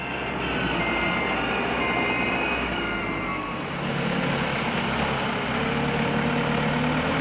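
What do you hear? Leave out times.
Forklift engine running steadily.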